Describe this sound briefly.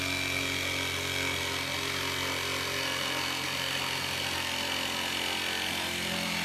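Black & Decker corded jigsaw cutting through an OSB countertop panel, its motor running loud and steady under load.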